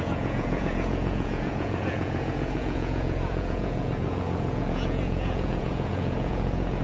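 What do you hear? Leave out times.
A passenger boat's engine running steadily under way: a loud, low drone with an even throb, over the rush of the boat's wake along the hull.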